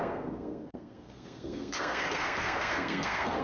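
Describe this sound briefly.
Pool balls struck and clacking on a pocket-billiards table.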